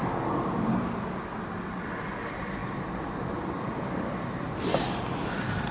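Steady low traffic rumble heard from inside a parked car with a window cracked open. About two seconds in come three short high beeps a second apart, then a fainter fourth just before the end, marking the 30-minute mark.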